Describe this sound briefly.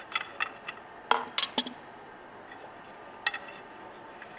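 Metal clinks and knocks as a lathe chuck is loosened with its chuck key and a stainless steel tube is freed from the jaws.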